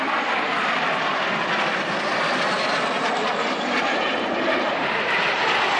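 Jet engines of a pair of early jet fighters, an F-86 Sabre and a MiG-15, flying overhead together: a loud, steady jet noise.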